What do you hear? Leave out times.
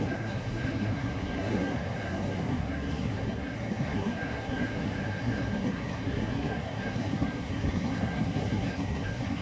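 Train of freight cars rolling past at steady speed: continuous rumble of wheels on the rails with a thin, steady high-pitched ring over it.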